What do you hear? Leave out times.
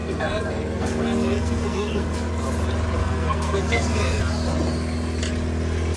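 Motorboat engine running steadily with a low hum.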